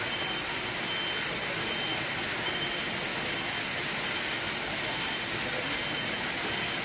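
Steady din of a hall full of computerized flat knitting machines running, with a short high beep repeating about once a second.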